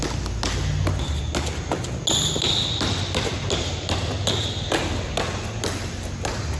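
Quick footsteps of sneakers tapping on a plastic tile court through agility-ladder footwork, a light sharp tap about two to three times a second.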